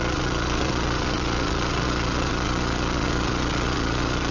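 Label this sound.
boat engine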